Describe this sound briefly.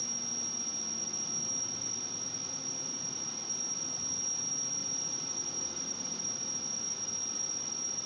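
Steady road and engine noise inside the cabin of a moving car.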